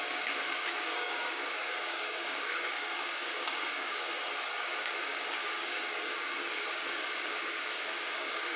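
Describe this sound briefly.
Steady fan hum of workbench electrical equipment.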